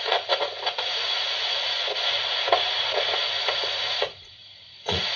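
An AM broadcast picked up by a germanium crystal diode radio and played through a small IC amplifier. The sound is thin and hissy, with no deep bass and little treble, and it cuts out for about a second near the end before coming back.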